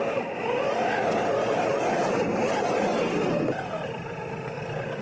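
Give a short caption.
Whine of a 1/8-scale RC crawler's 550 brushed motor and geared drivetrain, its pitch rising and falling with the throttle as the truck crawls over rock.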